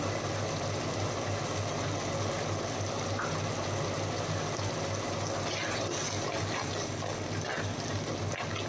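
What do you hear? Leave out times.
Liquid bubbling in a cooking pot: a faint steady hiss.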